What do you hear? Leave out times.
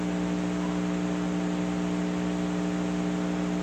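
Countertop ice maker running: a faint, steady hum.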